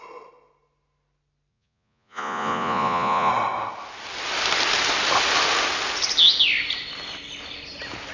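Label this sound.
breathing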